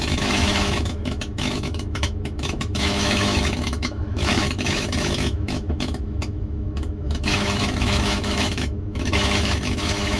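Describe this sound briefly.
High-voltage fractal (Lichtenberg) burning on a damp English cedar board.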